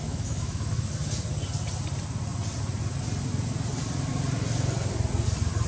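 Steady low rumble, with a thin steady high whine and a few faint ticks over it.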